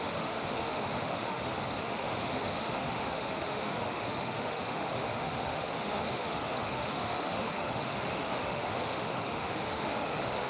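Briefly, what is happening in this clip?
Dammed river water surging with great force through an open sluice gate into a canal: steady, unbroken rushing of churning whitewater.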